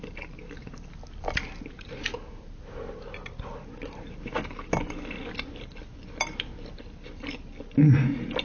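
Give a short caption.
Close-miked chewing and mouth sounds of someone eating pot roast, with scattered clicks of a metal fork against a ceramic bowl.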